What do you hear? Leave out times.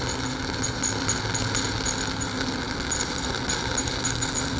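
Shielded metal arc (stick) welding with a 7018 electrode on a fill pass: the arc burns with a steady crackling hiss, over a low steady hum.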